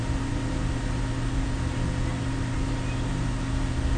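Room tone: a steady low hum with an even hiss underneath, no distinct events.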